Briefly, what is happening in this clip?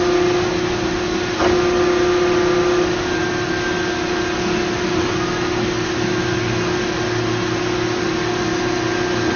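Hydraulic drive of a FAMAR four-roll plate bending machine running under automatic CNC control, a steady hum. Four short clicks are spread through it as the rolls move from one program step to the next.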